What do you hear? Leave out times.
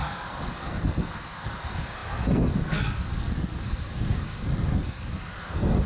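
Wind buffeting the camera microphone: a low noise that swells and fades in gusts.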